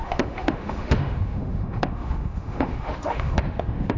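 Aerial fireworks going off in a string of sharp bangs and crackles, the loudest about a second in, over a low rumble.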